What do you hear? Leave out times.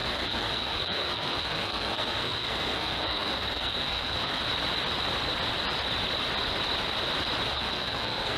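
River water rushing steadily over a shallow, rocky riffle, with a steady high-pitched note running through the rush.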